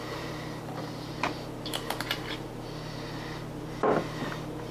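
Small clicks and taps from hands handling rifle-cleaning gear, a cluster of them near the middle, then one sharp knock about four seconds in.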